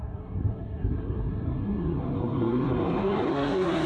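The supercharged 6.2-litre V8 of a 2021 Ram TRX through a Corsa Extreme exhaust, accelerating hard. The pitch climbs, drops at an upshift about two seconds in, then climbs again as it grows louder.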